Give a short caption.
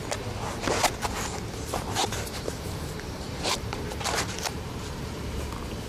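Handling noise.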